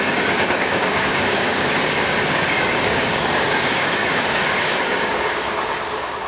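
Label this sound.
train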